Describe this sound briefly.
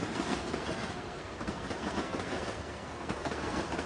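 Long Island Rail Road electric multiple-unit commuter train passing.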